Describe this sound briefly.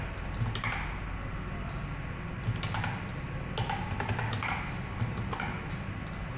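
Computer keyboard keystrokes in short irregular runs, as text is selected, copied and pasted, over a steady low hum.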